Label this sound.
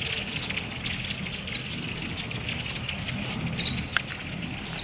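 bird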